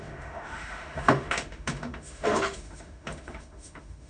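Handling noise of a plastic power supply mount and power supply being picked up and moved about: a handful of faint light knocks and rubs, the most distinct about halfway through.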